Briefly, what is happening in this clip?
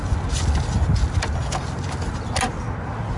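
Irregular metallic clicks and clinks of a ratchet and socket on the engine mount bolts.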